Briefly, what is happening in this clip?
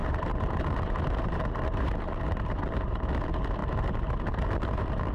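Go-kart engine running hard, heard loud and close from a microphone on the moving kart. It holds a fairly even note over a heavy low rumble.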